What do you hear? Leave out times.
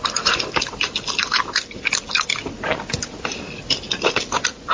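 Close-miked chewing and mouth smacking as spicy braised fish and soybean sprouts are eaten: a dense run of small wet clicks and crunches, going on throughout.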